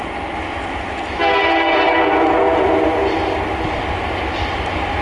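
ALCO diesel locomotive approaching with its engine's low rumble, then sounding its horn for the grade crossing: one long blast starting about one and a half seconds in, loudest for a second or so before easing off and holding softer, with the next blast starting at the very end.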